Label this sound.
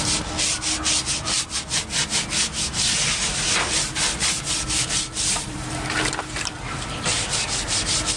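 scraping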